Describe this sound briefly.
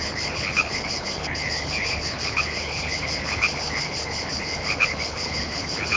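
Steady high insect chirring.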